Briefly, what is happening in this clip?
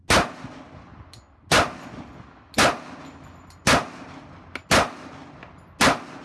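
M1911A1 pistols in .45 ACP firing.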